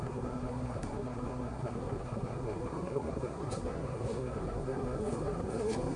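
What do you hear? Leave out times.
City bus engine running, heard from inside the passenger cabin as a steady hum.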